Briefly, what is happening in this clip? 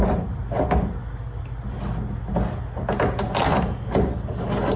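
Irregular clinks and short scrapes of metal parts being handled, as a spacer and nut on a quick-change tool post are taken off and refitted.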